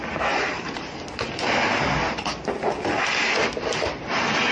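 Lego plastic being handled on a table: soft scraping patches and a few light clicks as the model is turned by hand.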